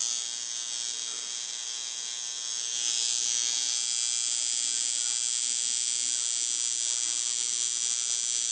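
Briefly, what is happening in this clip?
Electric tattoo machine buzzing steadily as its needle draws fine dark lines into freshly tattooed skin.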